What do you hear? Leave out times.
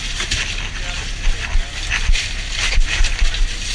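Iced fish being dug out of crushed ice by gloved hands: ice crunching and scraping.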